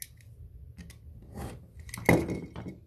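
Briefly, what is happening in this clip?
A utility knife and steel ruler being handled on a cutting mat: small scrapes and clicks.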